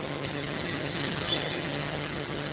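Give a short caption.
Road traffic.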